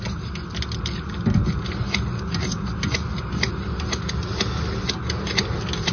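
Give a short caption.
Plastic coupling nut of a toilet's water supply line being unscrewed by hand from the fill-valve shank under the tank: a long run of small clicks and creaks.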